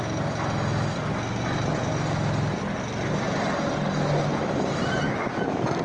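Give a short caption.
Maxbrio BR55 vibro ripper on a Caterpillar 352F excavator running in rock: a steady low hum from the ripper and the excavator's engine under hydraulic load.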